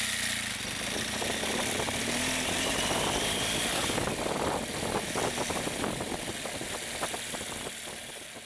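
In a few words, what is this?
motorcycle engine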